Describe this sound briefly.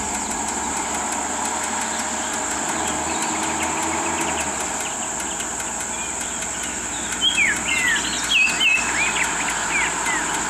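Outdoor roadside ambience.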